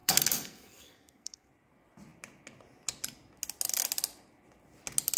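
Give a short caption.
Hand ratchet clicking as it is swung back and forth to loosen a bolt on a motorcycle's handlebar controls, in three short bursts of rapid clicks.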